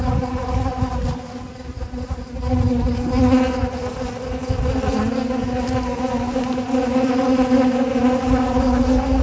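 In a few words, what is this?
honeybee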